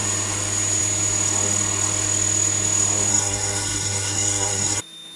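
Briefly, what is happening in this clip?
CNC mill cutting an aluminum part under flood coolant: loud hissing coolant spray and splashing that starts and stops abruptly.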